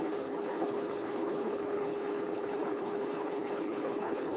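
Steady cabin noise inside an Airbus A320-200 on approach, the engines and airflow making a constant rush with a steady low hum running through it.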